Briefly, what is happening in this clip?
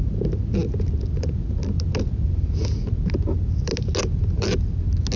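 The plastic hull of a Pro Boat Miss Geico 29 RC boat being handled at a wooden dock's edge.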